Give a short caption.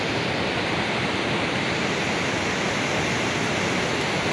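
Steady rushing of river water: an even, unbroken hiss with no distinct splashes or other events.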